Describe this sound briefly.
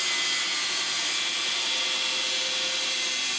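Angle grinder with a cut-off disc running at speed and cutting through the steel blade at its mounting bolt on the underside of a 1953 push lawnmower deck, its motor whine steady under the grinding.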